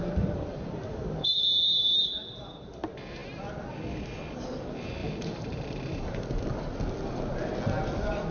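A referee's whistle blown once, a short, loud, steady high blast of about a second, signalling the start of a freestyle wrestling bout. It sounds over the murmur of a crowd in a large hall.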